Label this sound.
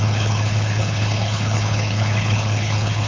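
diesel engine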